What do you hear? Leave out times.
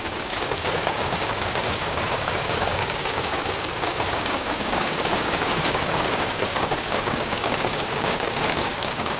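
Hail and heavy rain pelting a corrugated plastic roof overhead: a dense, steady clatter of countless small impacts with the rush of rain beneath it.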